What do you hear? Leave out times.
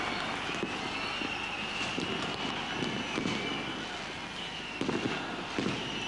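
New Year's fireworks going off: irregular sharp bangs over a steady crackle, with high wavering whistles that rise and fall in pitch.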